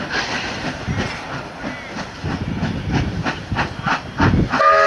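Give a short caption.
Steam locomotive W934 working away with its exhaust beating in a steady rhythm.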